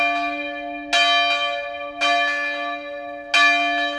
Bruxelles, Rue du melon, les cloches de la Paroisse Sainte Marie / Brussels, Saint Marys Church, the bells.